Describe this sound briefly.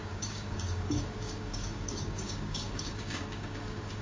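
A few light knocks.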